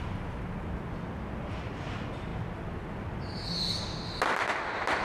Yonghe, New Taipei City - Firework
Firework, Sony ECM-MS907, Sony Hi-MD MZ-RH1